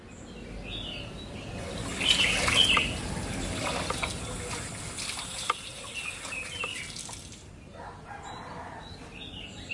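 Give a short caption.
Ambient birdsong: small birds chirping with short, falling whistled calls.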